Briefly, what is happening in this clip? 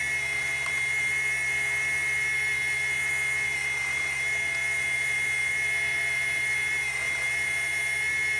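Industrial sewing machine running steadily with a high whine while stitching a turned hem in tulle and satin fabric.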